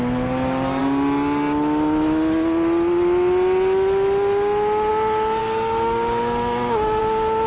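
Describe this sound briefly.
A motorcycle engine heard from a camera mounted on the bike at speed, with wind rush. The note rises and falls as the rider opens and closes the throttle through the corners, with quick steps at gear changes. It climbs steadily under hard acceleration late on.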